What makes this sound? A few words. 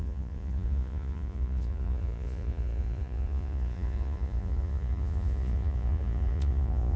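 car engine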